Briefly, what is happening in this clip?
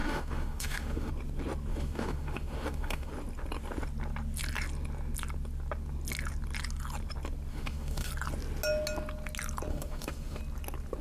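Close-up chewing of Cap'n Crunch Christmas Crunch cereal in milk: irregular crunches and mouth sounds as spoonfuls are bitten and chewed, over a steady low hum.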